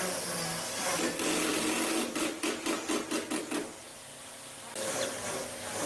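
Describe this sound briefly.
Workshop tool work on wood: a few sharp knocks.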